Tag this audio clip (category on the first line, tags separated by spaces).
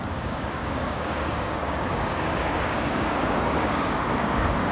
Soundscapes > Urban
car tampere vehicle